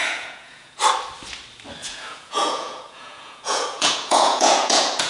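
A person breathing hard and panting in short, heavy gasps after a strenuous leg exercise. About three and a half seconds in, a run of sharp taps starts, about three a second.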